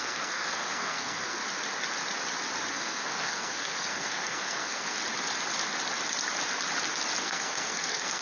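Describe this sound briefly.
Heavy tropical downpour.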